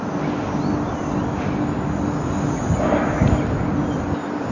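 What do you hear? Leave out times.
Steady outdoor background hum, like distant traffic.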